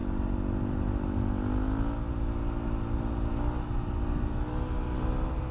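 Yamaha WR450F's single-cylinder four-stroke engine running under way at a steady pace, its pitch rising a little about one and a half seconds in and then holding.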